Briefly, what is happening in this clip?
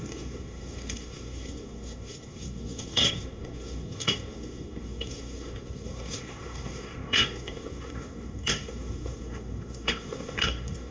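Kitchen utensils and bowls being handled on a countertop: irregular clinks and knocks.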